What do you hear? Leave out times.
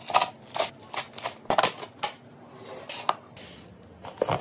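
Close-up handling sounds while restocking snacks: a plastic snack bag crinkling, and packaged snacks and cookies clattering and knocking into hard clear plastic storage containers.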